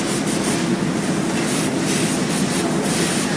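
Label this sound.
spray gun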